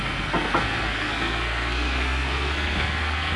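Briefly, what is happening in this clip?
A motor vehicle's engine running steadily, a low hum over an even rush of road noise.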